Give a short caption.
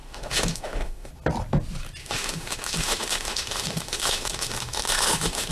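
Foil-wrapped trading card pack handled, crinkled and torn open by hand, giving a dense irregular crackle of foil.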